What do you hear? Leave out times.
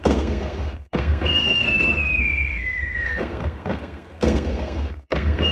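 Fireworks.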